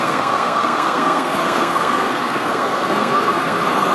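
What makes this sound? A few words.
RC truck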